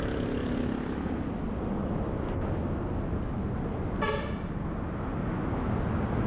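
A vehicle horn honks once, briefly, about halfway through, over a steady low rumble of wind and road traffic.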